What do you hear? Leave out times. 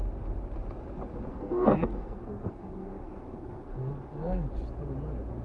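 Low, steady rumble of a car heard from inside the cabin as it drives on a wet road.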